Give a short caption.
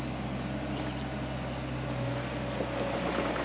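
Hyundai excavator's diesel engine running steadily as the machine tracks across gravel carrying a hanging concrete block.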